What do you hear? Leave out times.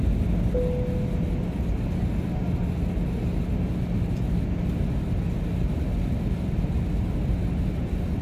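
Steady cabin noise of an airliner in flight on its descent.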